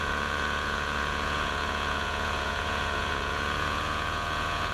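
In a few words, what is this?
drone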